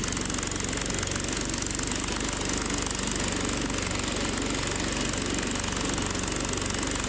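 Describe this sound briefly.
John Deere 112 garden tractor's single-cylinder engine running steadily under load while mowing grass.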